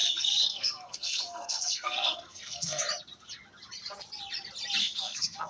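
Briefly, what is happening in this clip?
Many small cage birds chirping and chattering at once, a dense run of short overlapping high chirps with occasional brief whistled notes.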